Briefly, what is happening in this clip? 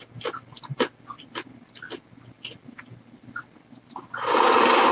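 Close-miked eating of instant ramen noodles: soft chewing with many small mouth clicks and smacks.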